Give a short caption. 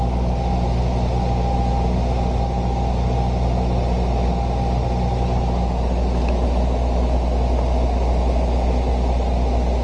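The steady, loud drone of a Bombardier Dash 8-100's twin turboprop engines and propellers in cruise, heard inside the cockpit, with a low hum and several constant tones.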